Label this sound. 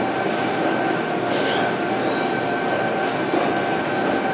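room tone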